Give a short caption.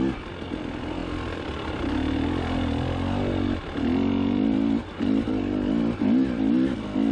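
Dirt bike engine working hard up a steep rocky climb, the revs rising and falling constantly as the throttle is worked, with frequent brief drops.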